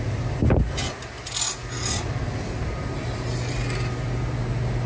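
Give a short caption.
Power grinder with a hoof-trimming disc grinding a cow's hoof.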